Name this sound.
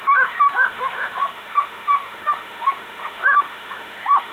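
dog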